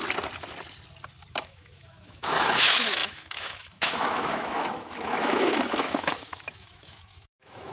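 Walnuts in their shells clattering against a plastic colander and drum as they are scooped out and tipped, in several noisy bursts, the loudest about two and a half seconds in, with some water splashing.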